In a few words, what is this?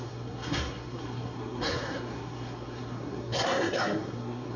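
cough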